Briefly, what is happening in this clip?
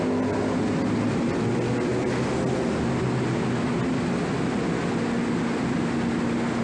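Light-rail train at a station platform.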